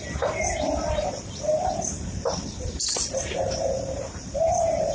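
Chalk writing on a blackboard: a run of short scratchy strokes with a few light taps, and one sharp, louder tap about three seconds in.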